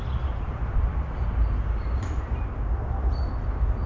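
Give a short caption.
Forest birds calling.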